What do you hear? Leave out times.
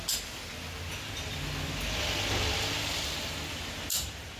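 Metal tools and steering-rack parts clinking as a car's steering rack is taken apart by hand: scattered sharp metallic clinks over a low background rumble.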